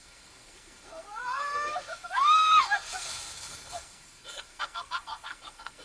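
A person's loud, high-pitched squeal that rises, holds and falls, a little over one and a half seconds in, after a couple of shorter rising calls, followed near the end by a run of short laughs.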